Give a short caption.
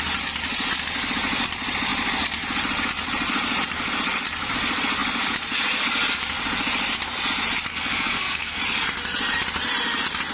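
Stationary diesel engine running steadily, belt-driving a large homemade circular saw blade as it rips lengthwise through a teak log. The engine's rapid firing runs under the blade's steady cutting noise.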